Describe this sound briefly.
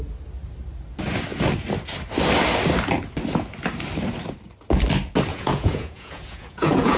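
Handling sounds on a desk as an aluminium folding laptop stand is set up and a laptop is placed on it.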